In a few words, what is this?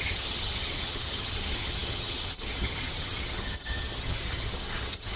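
bird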